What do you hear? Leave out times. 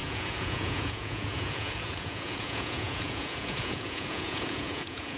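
Wood fire burning in the firebox of a homemade maple-sap evaporator: many small crackles and pops over a steady low rush.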